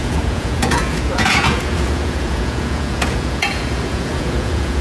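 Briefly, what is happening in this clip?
Scattered metal clanks and clinks of a steel ladle against a steel wok and bowls.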